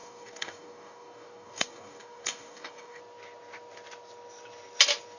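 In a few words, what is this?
cooling metal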